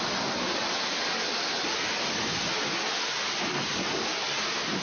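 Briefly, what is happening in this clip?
Pressure-washer jet spraying water against a mud-caked car body: a loud, steady hiss.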